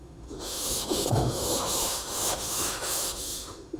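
A chalkboard eraser (duster) rubbed back and forth across a blackboard to wipe off chalk writing, in quick scrubbing strokes at about three a second that stop just before the end.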